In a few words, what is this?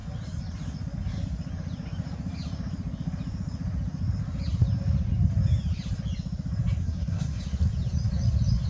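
birds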